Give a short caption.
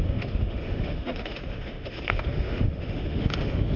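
Mountain bike descending a dirt singletrack, heard from a handlebar-mounted camera: tyres rumbling on the dirt with wind on the microphone and frequent sharp rattles and knocks from the bike over bumps.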